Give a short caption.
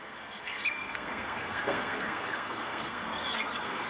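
Juvenile Eurasian coots begging while an adult feeds them: many short, thin, high squeaky calls, some in quick runs.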